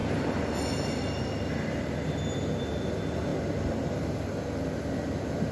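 Steady mechanical noise, with faint high-pitched whines from about a half to two and a half seconds in.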